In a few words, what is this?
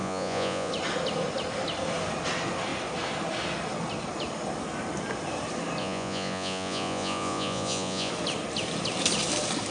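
outdoor ambience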